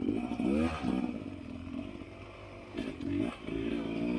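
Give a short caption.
Dirt bike engine revving up and down in short bursts while picking its way over rough, rocky trail.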